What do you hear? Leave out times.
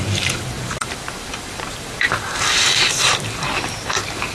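Close-up sounds of people eating fried pastries: crisp bites and chewing, with sharp crunches scattered throughout and a few longer bouts of chewing.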